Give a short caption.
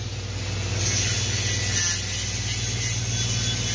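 Steady low machinery hum with a loud hiss over it.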